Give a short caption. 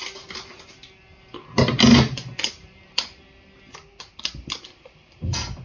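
Irregular crinkling and clicking of a snack packet being handled while a chip is taken out.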